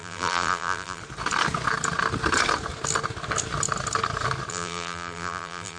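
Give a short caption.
Trick kick scooter rolling over pavement: a steady rumble from the wheels with irregular rattles and clicks.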